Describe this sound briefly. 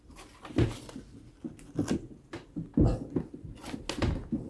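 A hand threading die in a die stock, turned on an oiled steel rifle barrel as it cuts 1/2-28 muzzle threads. It makes irregular clicks and scraping creaks, with a few louder knocks and the rustle of the paper wrapped around the barrel.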